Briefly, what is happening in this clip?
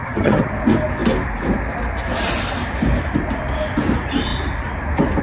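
Scattered light knocks and taps as an aftermarket wiper filler panel is pushed and worked into place along the base of a car windscreen.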